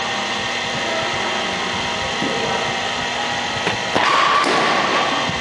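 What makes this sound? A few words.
cricket bat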